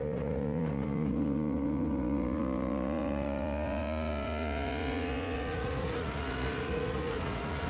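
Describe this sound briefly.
Sport motorcycle's inline-four engine at track speed, heard from on board. The revs rise, fall and swell again through a run of corners.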